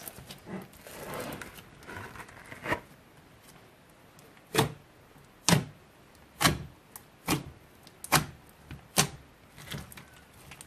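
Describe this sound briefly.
Slime being kneaded and folded by hand, with sticky crackling and a run of sharp pops and clicks as air pockets burst.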